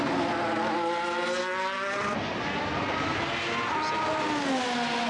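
Formula One cars at speed on the circuit during practice: one engine note climbs steadily in pitch for about two seconds and then breaks off, and another car's note rises and then drops away as it passes.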